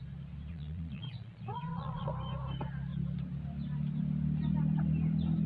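A low engine hum grows steadily louder as a motor vehicle draws near. Over it come scattered bird chirps and a chicken's short call about one and a half seconds in.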